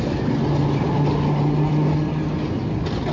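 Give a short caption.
Alexandria Raml trams passing close by, their steel wheels rumbling and clanking over the rails, with a faint high wheel squeal in the later part.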